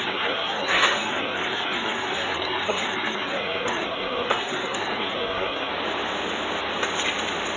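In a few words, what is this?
background noise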